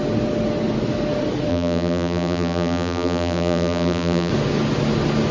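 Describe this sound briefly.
Steady drone of running thermal lamination film production machinery, with several steady hum tones over a noisy wash.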